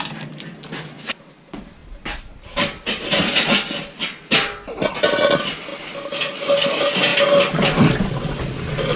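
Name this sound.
chain hoist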